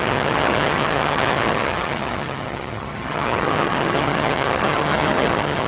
淡水, New Taipei City - the waves
On the beach, Sound of the waves
Zoom H2n MS+XY
New Taipei City, Taiwan